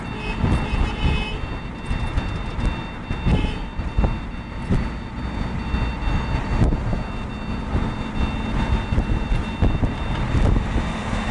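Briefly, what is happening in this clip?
Vehicle running on the road, heard from inside the cab: a heavy, uneven rumble of engine and road noise with wind buffeting.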